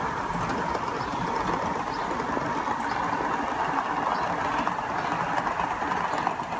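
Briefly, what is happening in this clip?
Accucraft C38 live-steam Gauge 1 model locomotive running past with its coaches.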